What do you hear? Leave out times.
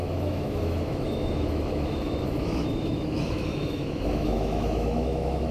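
John Deere 7530 Premium tractor's six-cylinder diesel engine running loud under load, heard close to its exhaust stack while pulling a 3000-gallon tanker of slurry. The engine note dips and climbs again several times.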